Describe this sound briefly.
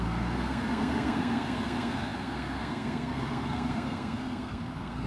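JCB backhoe loader's diesel engine running under load as the front bucket pushes and lifts soil. The engine revs up and eases off several times, its pitch rising and falling.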